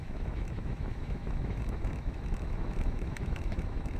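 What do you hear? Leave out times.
Wind buffeting the microphone of a camera mounted on a moving road bicycle, with road rumble underneath.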